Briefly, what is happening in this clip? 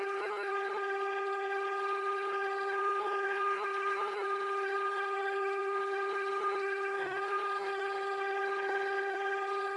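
CNC router spindle running with a steady high-pitched whine as it mills an acrylic moulding-knife template. Faint, shifting low tones sit underneath while the cutting head moves.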